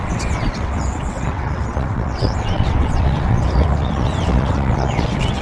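A large flock of birds calling together from a bare tree: a dense chatter of many short squeaky calls, over a low steady rumble.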